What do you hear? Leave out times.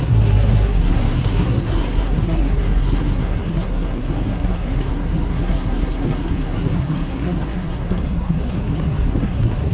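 Rain and wet-road tyre noise heard inside a car driving on a rain-soaked highway.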